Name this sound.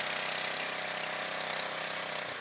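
pellet machine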